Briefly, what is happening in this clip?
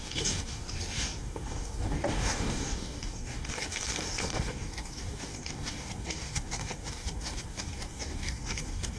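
Hand work under a car: scattered clicks, taps and metallic knocks of hand tools and fittings being handled and undone, over a low steady background rumble.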